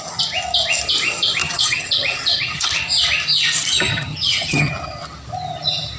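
A bird singing a quick run of short, repeated chirps that alternate between two pitches, about six notes a second, stopping about four seconds in. A few sharp clicks, with one louder knock about four and a half seconds in.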